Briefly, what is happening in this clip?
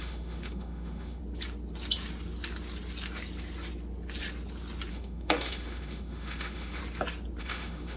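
A wooden spoon stirring fresh spinach leaves through curry in a stainless steel pan, with a few light knocks of the spoon against the pan.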